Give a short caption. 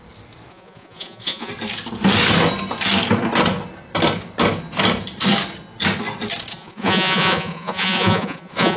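Aristocrat Elite one-cent mechanical slot machine being played spin after spin.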